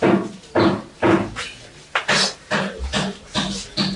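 Banknotes counted by hand: a series of short papery flicks, three spaced ones at first, then a quicker, softer run of about three a second from about halfway.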